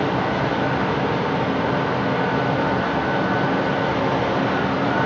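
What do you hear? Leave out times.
Steady mechanical hum and hiss, like a fan or heater running.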